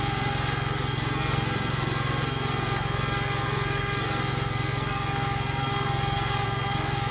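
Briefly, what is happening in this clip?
Small forklift's engine running steadily as the forklift creeps slowly forward, with a steady whine above the engine note.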